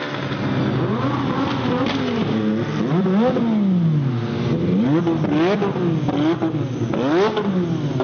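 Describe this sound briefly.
Historic Formula 1 racing engines at high revs, several cars in turn.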